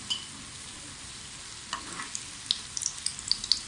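Batter rosette fritters (shbabek el jenna) frying in hot oil in a pan: a steady sizzle, with crackling pops that grow thicker from about halfway.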